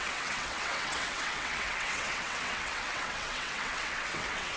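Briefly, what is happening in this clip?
Concert audience applauding to welcome a choir onto the stage.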